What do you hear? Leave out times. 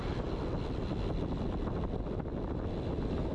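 Steady wind noise buffeting the microphone of a camera on a road bike moving at speed along a paved road.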